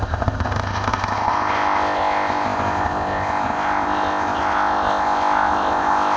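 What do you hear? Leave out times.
Motorized bicycle's two-stroke engine running while riding.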